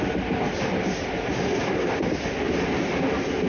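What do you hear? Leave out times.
Yokohama Municipal Subway 3000A electric train running at speed through a tunnel: a steady, loud rumble of wheels on rail.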